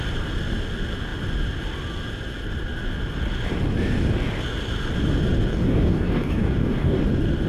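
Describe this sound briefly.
Wind buffeting the microphone of a camera on a tandem paraglider in flight.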